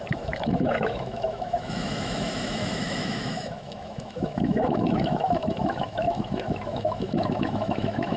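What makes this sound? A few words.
scuba bubbles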